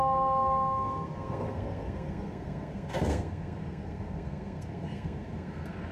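SkyTrain Mark II door chime: three rising tones that enter one after another, hold together and stop about a second in, then a short burst of noise about three seconds in as the sliding doors close. A steady low hum from the standing train runs underneath.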